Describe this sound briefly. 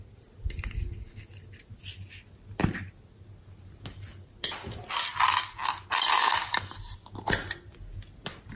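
Small plastic toy containers being handled and opened with the fingers.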